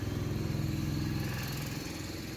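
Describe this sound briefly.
An engine running.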